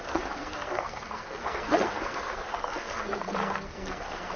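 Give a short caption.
Small lake waves lapping on a sandy shore: a faint, irregular run of soft splashes.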